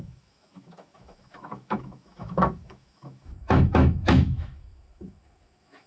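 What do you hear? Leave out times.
Wooden planks knocking and thudding as they are handled and set down.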